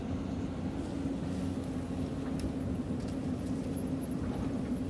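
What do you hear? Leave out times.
Hyundai Robex crawler excavator's diesel engine running steadily under digging load, a constant drone, as the bucket cuts and scrapes soil on a hillside.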